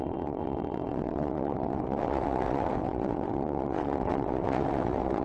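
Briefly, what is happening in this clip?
Motorcycle engine running while accelerating along a highway, with wind noise on the microphone.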